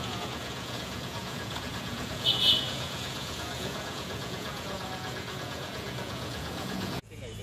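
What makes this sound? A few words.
vehicle engine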